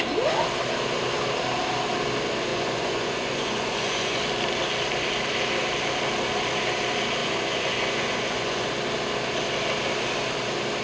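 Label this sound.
belt sander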